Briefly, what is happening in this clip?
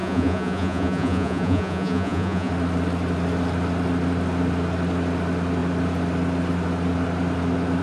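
A motor running steadily, a low hum with a few constant tones over a wash of noise.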